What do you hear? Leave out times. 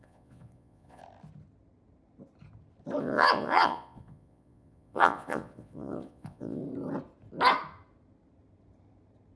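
Chocolate Labrador puppy play-barking and growling at a spring door stop, in short bursts.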